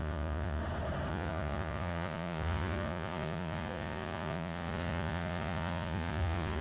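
Site dumper's engine running steadily, its pitch shifting slightly in the middle.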